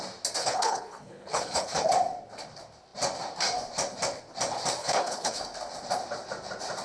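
Airsoft guns firing in rapid bursts: a dense run of sharp clicks and cracks, with faint shouting in between and a short lull about two and a half seconds in.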